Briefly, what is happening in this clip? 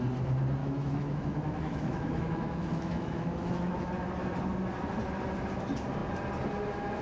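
PTC Nearside streetcar running under power, heard from inside the car: a steady rumble of motors, gears and wheels.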